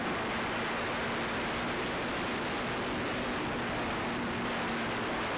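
Steady rushing wind noise on the onboard camera's microphone of a Super Cub aircraft in flight, with a faint hum from its motor underneath.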